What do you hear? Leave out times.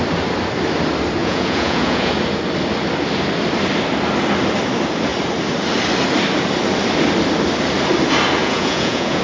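New York City subway trains running through an underground station: a steady, loud rumble of steel wheels on rails.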